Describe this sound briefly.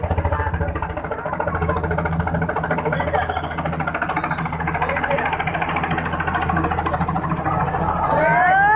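Small two-bladed light helicopter approaching and descending to land, its pulsing rotor beat growing steadily louder.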